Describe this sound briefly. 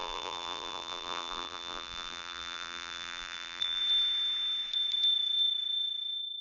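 Beer poured into a glass: a fizzing, splashing rush that tapers into the fine crackle of settling foam.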